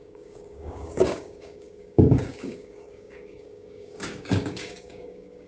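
Kitchenware being handled and set down: a few knocks, the loudest a sharp thud about two seconds in, over a faint steady hum.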